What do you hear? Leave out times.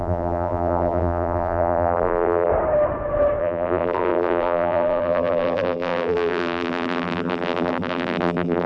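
Twin-engine F-15 fighter jet in a fast pass, its engines roaring. A whine holds steady.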